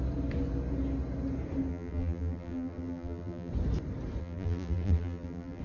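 Steady low rumble of a moving vehicle heard from inside the cabin, starting abruptly just after the start, with a faint hum and a few light clicks.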